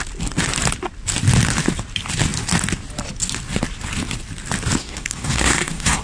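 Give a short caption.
Footsteps crunching and crackling through dry twigs, pine needles and moss on a pine-forest floor, in uneven strides.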